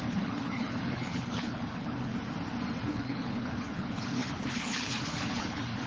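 Steady background rumble with hiss, unchanging, from room noise such as a running fan. A few faint short swishes stand out about one and a half seconds in and again near the end.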